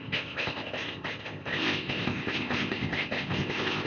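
Metal wire trolley rolling fast down a concrete ramp, its wheels and basket rattling steadily. The rattle gets louder a little under two seconds in.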